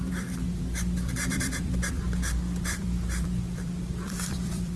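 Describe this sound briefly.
Felt-tip markers rubbing across a paper sticker label.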